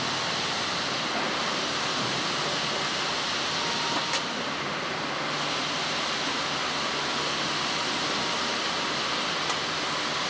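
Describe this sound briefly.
Steady, even rushing noise.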